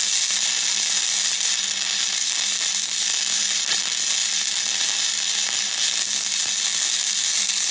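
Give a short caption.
Hobart Handler 140 wire welder running gasless flux-core wire in one unbroken arc: a steady crackling sizzle with spatter, the weld bead being laid without a stop. A faint steady hum sits underneath.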